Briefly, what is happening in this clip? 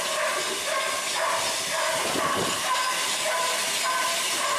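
Steam-hauled train passing.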